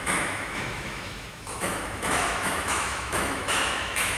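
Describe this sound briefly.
Table tennis rally.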